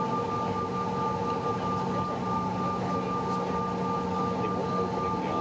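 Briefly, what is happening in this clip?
Steady hum and whine of a CRJ-900 regional jet's rear-mounted GE CF34 turbofans, heard inside the cabin while the aircraft taxis at low power. Several constant whining tones ride over an even rushing noise.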